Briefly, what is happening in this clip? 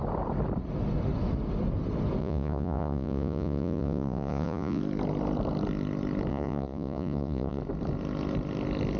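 Motorcycle engine running at road speed, with wind rushing over the camera's microphone.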